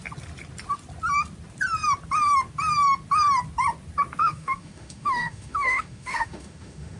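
Four-week-old dachshund puppy whimpering: about a dozen short, high, falling cries, about two a second, dying away about a second before the end.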